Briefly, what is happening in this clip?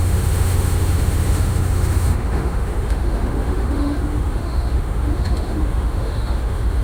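Riding on a boat on a river: a steady low rumble with the wash of water.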